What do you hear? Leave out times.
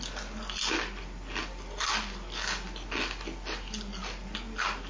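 Crunchy snack chips being bitten and chewed: irregular sharp crunches in quick runs, with quieter gaps between mouthfuls.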